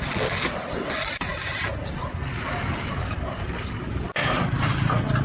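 A roof tile set down onto a steel roofing batten, one sharp clack about four seconds in, over a low rumble of street traffic that grows louder after the clack.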